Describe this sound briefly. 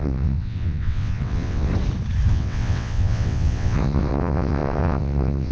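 Wind buffeting a helmet-mounted action camera's microphone during a fast downhill run on snow, a constant low rumble.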